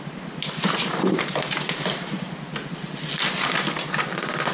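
Plastic sleeve and paper booklet being handled: scattered light rustling and crinkling with small clicks, busiest about three seconds in as the booklet is opened.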